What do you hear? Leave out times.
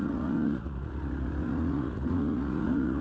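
Enduro dirt bike engine running on a trail ride, its pitch rising and falling again and again with the throttle.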